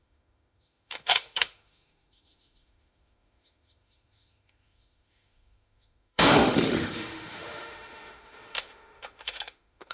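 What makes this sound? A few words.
rifle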